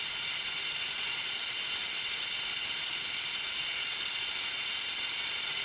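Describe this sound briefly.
Several wind-up vibrating alarm bells ringing under water. The strikers keep up a continuous ring with many high overtones, steady throughout without letting up.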